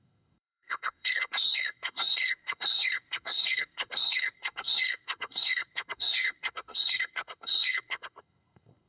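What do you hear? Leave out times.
Grey francolin calling.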